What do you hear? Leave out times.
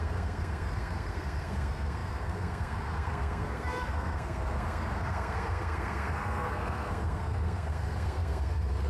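City street traffic: a steady rumble of passing vehicles.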